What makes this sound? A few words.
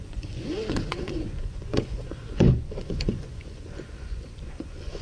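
kayak gear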